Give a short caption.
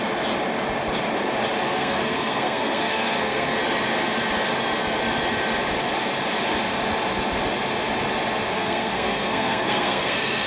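Steady whirring of workshop machinery, a drill and a buffing wheel working on golf iron heads.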